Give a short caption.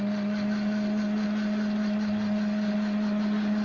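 Electric countertop blender running at full speed, grinding fried onions, yogurt and water into a smooth liquid paste.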